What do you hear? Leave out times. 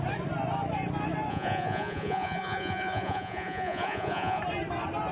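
Vehicle horn honking amid street crowd noise.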